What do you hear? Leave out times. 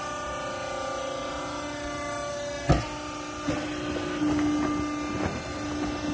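Steady hum of a scrap-cloth baler's hydraulic power unit running.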